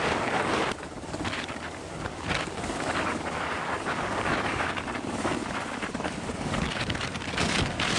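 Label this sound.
wind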